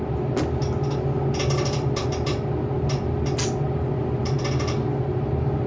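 Handling noise from the recording phone being adjusted by hand: several short bursts of rapid clicking and creaking, over a steady low hum.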